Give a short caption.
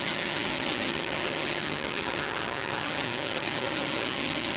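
Kobelco SK200 hydraulic excavator's diesel engine running steadily under working load as the machine swings its boom and bucket over a soil pile, with a steady tone held through the engine sound.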